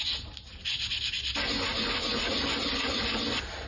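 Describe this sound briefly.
Hand wet-sanding of a lamp's painted metal tube with a sanding block.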